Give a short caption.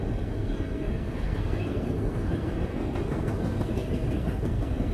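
Double-stack intermodal well cars rolling past close by: a steady, loud rumble of steel wheels on rail, with occasional sharp clicks.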